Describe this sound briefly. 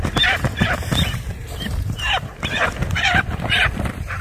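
Wounded pheasant calling in distress.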